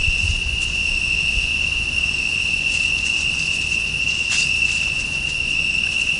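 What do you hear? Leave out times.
Crickets trilling continuously at one steady high pitch.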